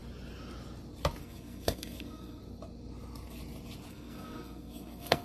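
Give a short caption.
Knife cutting a bonnethead shark fillet away from its cartilage backbone on a plastic cutting board: soft tearing and scraping of flesh and tough skin, with scattered sharp clicks of the blade.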